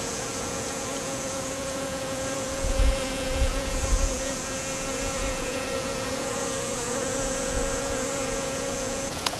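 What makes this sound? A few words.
insect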